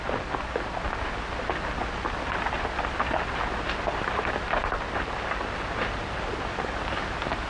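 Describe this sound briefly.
Surface noise of a worn 1940 optical film soundtrack: steady hiss over a low hum.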